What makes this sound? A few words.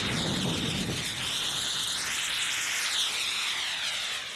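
model jet turbine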